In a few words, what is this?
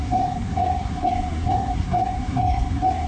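crossing bell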